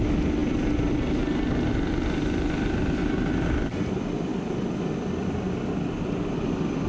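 Cylinder head resurfacing machine running steadily as it skims the deck face of a warped cylinder head, with a steady hum under a higher whine that drops out about halfway through.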